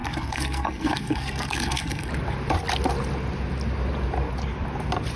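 Water sloshing and splashing in a bucket as it is rinsed out, with scattered knocks and scrapes as the bucket is handled, one sharp knock about two and a half seconds in, over a low steady rumble.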